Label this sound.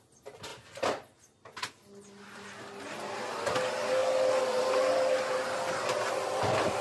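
vacuum cleaner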